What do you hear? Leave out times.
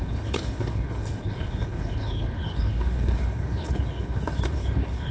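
Tennis balls popping off racket strings and bouncing on a hard court.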